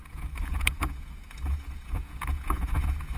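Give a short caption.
Mountain bike descending a rocky dirt trail, with wind buffeting the bike-mounted camera's microphone and the tyres and frame rattling over stones, plus a few sharp knocks.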